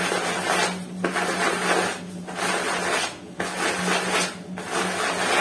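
Soft-bristled silicone brush stroked over the quilted fabric of a down jacket, about five scratchy brush strokes roughly a second apart, working clumped down loose after washing.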